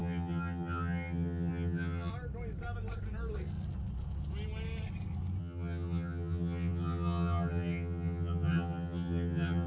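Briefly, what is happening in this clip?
Twin-turbo LS V8 of a drag-prepped Camaro running at low speed, heard from inside the caged cabin as a steady low drone.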